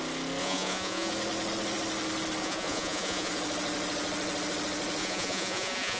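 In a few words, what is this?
race car engine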